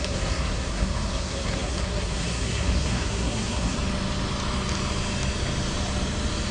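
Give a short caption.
A steady motor hum over low rumbling noise.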